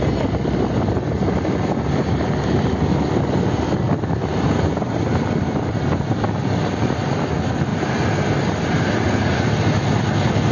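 Motorcycle riding at a steady speed: the engine's running sound mixed with wind rushing over the microphone, even throughout.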